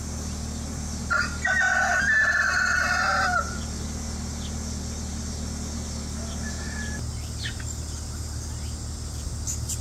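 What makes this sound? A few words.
rooster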